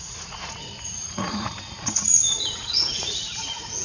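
Birds chirping in short, high notes, with a few brief crackles like footsteps on dry leaf litter; the loudest chirp comes about two seconds in.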